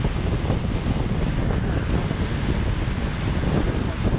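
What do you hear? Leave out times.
Car driving along town streets: steady engine and tyre noise with wind buffeting the microphone.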